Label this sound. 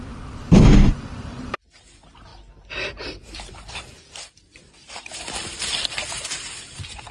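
impact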